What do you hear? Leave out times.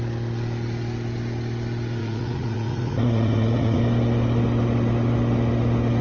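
Massey Ferguson 860 combine's diesel engine and threshing machinery running steadily at harvest, a constant engine hum.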